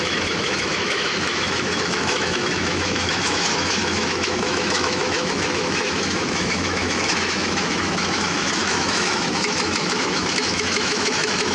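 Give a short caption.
Crawler excavators' diesel engines running steadily under work, a constant loud mechanical drone.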